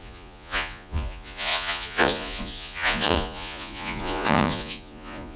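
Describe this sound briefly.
Kitchen handling sounds: a run of knocks and clatters as a baking tray and dishes are moved about.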